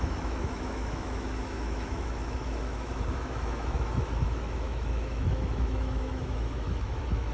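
Ford Transit's 2.0 TDCi four-cylinder diesel engine idling steadily, a low, continuous rumble.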